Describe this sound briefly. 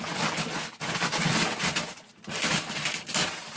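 Thick plastic wrapping around a rolled mattress rustling and crinkling in irregular bursts as the roll is lifted and shifted by hand.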